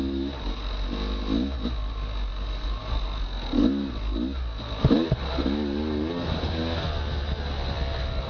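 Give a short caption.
Yamaha YZ250X two-stroke dirt bike engine revving, its pitch rising and falling again and again with the throttle over a heavy low rumble.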